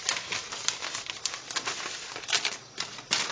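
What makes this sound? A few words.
paper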